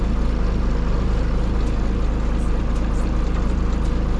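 Bus diesel engine running at a steady low speed, heard from inside the driver's cabin as an even, low rumble.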